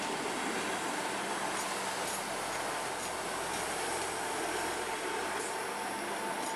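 South Western Railway Class 158 diesel multiple unit running past along the platform, its diesel engines and wheels on the rails making a loud, steady noise with a faint steady whine.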